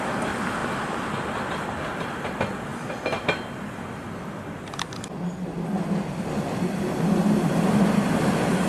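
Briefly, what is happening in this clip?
TTC Line 1 subway train running on open track: a steady rumble of wheels on rails that eases off.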